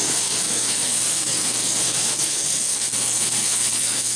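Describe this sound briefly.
Gravity-feed compressed-air paint spray gun hissing steadily as it lays orange base coat on a bare 440 engine block.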